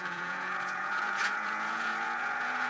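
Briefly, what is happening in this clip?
Renault Clio Ragnotti rally car's four-cylinder engine heard from inside the cabin, running hard at high revs.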